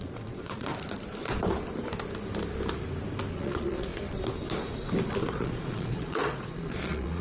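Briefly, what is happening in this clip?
Packaging being handled and opened by hand: crinkling and tearing, with sharp clicks and knocks at irregular intervals.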